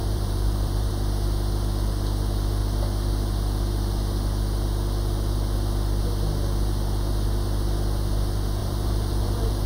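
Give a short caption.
Hot air rework station blowing a steady hiss of hot air onto an iPhone 6 Plus logic board, reflowing the touch IC back into place, over a low electrical hum.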